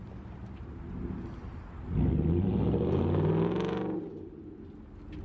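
Ford F-150 pickup engine revving as the truck accelerates past on a dirt track, its rear wheels spinning. The engine noise swells to its loudest for about two seconds midway, with the pitch rising and falling, then drops away.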